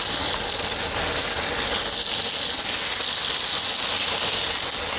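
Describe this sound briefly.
Thick pork neck steaks sizzling steadily on a hot cast-iron cauldron-lid (sotttukkeong) griddle, as more steaks are laid down beside the first.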